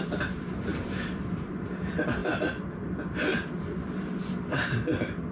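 A few brief, faint voice sounds, short utterances or laughs with long gaps between them, over a low steady hum.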